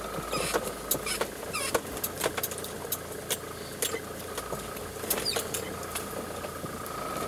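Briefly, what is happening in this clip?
Off-road 4x4's engine running at a crawl, with many sharp cracks, snaps and scrapes from branches rubbing and breaking against the bodywork as it pushes through dense brush.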